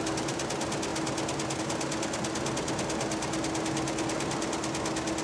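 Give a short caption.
A computerized taping embroidery machine stitching ribbon onto fabric: a fast, even needle rhythm over a steady motor hum.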